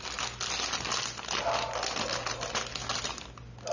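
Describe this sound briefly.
Dry bow-tie pasta poured from its plastic bag into an aluminium pressure cooker: a dense rattle of hard pieces hitting metal.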